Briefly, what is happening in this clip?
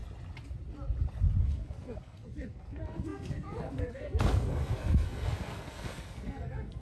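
Distant voices and calls of people swimming in a river, heard over a low rumble of wind on the microphone.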